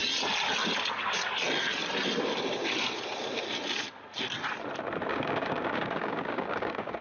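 Water from a pressure-washer lance jetting into a plastic wash bucket, filling it with a loud, steady rush that breaks off briefly about halfway through and then starts again.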